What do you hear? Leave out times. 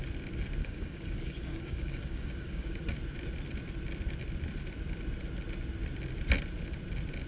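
Cabin noise inside a Ryanair Boeing 737-800 taxiing after landing: a steady low rumble of the engines and airframe with a faint steady hum.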